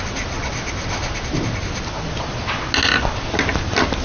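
A green coloured pencil shading leaves on paper: a faint, quick scratching of pencil strokes. About two and a half seconds in come a few louder clicks and knocks as the pencil is put down and things on the table are handled.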